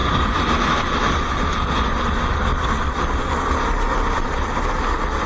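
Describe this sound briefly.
Onboard sound of a racing kart at speed, its engine running hard over heavy wind rumble on the microphone.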